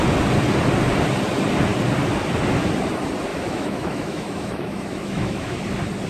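Storm wind and heavy breaking seas rushing against a ship, with a faint steady low hum underneath.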